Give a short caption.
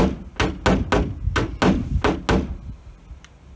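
Hammer striking a nylon tap-down tool held against a car bonnet, knocking down a high spot in the panel.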